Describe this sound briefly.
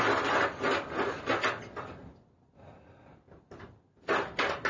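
Handling noise from a portable propane heater being turned over and set down: irregular knocks, clicks and rustling in bursts.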